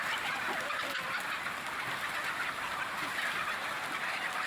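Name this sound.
chicken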